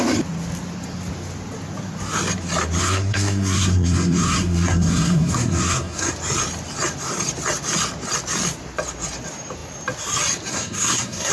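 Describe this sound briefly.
Drawknife shaving a hickory axe handle: a long run of quick, short scraping strokes as curls of wood peel off.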